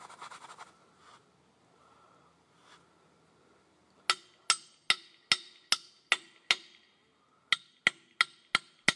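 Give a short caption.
Hammer blows on a sign post, driving it into the ground: two quick runs of about seven sharp strikes each, split by a short pause.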